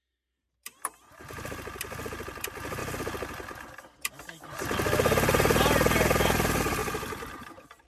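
EZGO gas golf cart engine being cranked over in two tries of a few seconds each, with rapid, even pulses; the second try is louder. Clicks come just before the first try and between the two. The owner judges the engine toast.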